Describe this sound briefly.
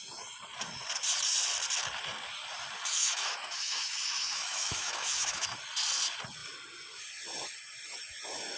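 Hissing and clattering as molten battery lead is poured from a steel pot into a steel bushing set in a clay mould.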